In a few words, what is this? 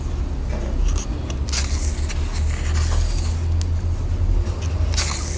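paper pages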